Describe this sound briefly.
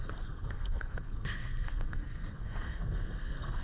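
Wind rumbling on the microphone on a boat, with fabric rustling against the body-worn camera and scattered small clicks.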